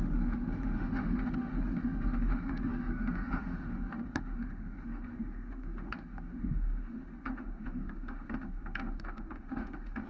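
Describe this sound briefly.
Vehicle driving, a steady drone of engine and road noise heard through a GoPro mounted on the vehicle.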